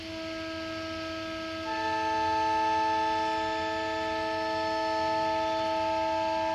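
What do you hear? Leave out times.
Homemade wind instrument of plastic tubing and air bladders.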